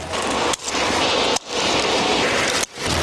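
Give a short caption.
Loquat branches and leaves rustling and crackling as bunches of fruit are cut from the tree and handled into a wicker basket, with occasional sharp clicks. The sound breaks off suddenly several times.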